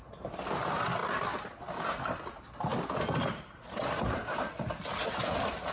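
Hands rummaging through a cardboard pallet box of tools and tool bags: irregular rustling and scraping, with a few short knocks as items are moved.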